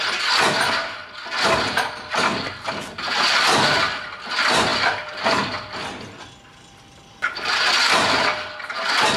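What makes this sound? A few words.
motor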